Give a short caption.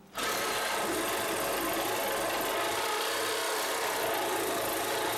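Cordless reciprocating saw running steadily as its blade cuts through a wooden wall stud.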